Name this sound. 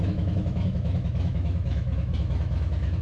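motorcycle engine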